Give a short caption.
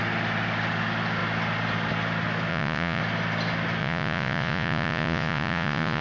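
Steady engine drone with wind and road rush from vehicles on the move.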